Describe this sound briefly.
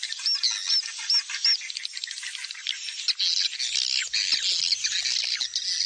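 Swiftlet calls in a mixed lure recording built from roosting sounds.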